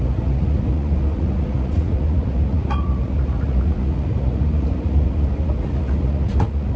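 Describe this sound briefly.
Steady kitchen hum with scattered clinks of metal cans and containers as ingredients go into a blender jug.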